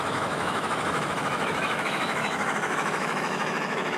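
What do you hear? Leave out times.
LGB garden-scale model passenger train running past: a steady, rapid clatter of its wheels on the track with a motor whir.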